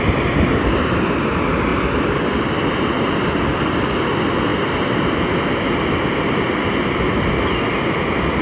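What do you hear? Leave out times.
Steady rushing of water pouring down a concrete dam spillway and churning at its foot, heavy flow.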